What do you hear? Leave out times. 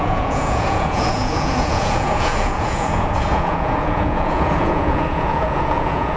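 MTR M-train electric multiple unit heard from inside the carriage as it pulls away and accelerates.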